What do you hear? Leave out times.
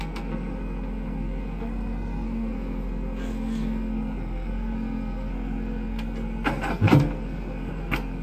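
JCB backhoe loader's diesel engine working steadily as the backhoe digs, with a few sharp knocks.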